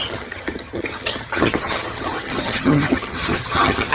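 Close-up chewing of a mouthful of shrimp, with the cardboard flaps of a shipping box being handled and pulled open: scattered small clicks and rustles.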